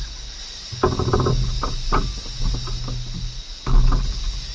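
Hands rubbing seasoning into fish fillets in a plastic tray on a wooden table: irregular scuffing and rubbing with low knocks and rumbles as the tray shifts on the table, loudest about three and a half seconds in.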